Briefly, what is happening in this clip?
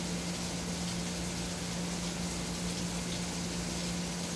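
Doosan Puma MX1600ST mill-turn centre running its B-axis milling spindle at speed: a steady hum over an even machine hiss.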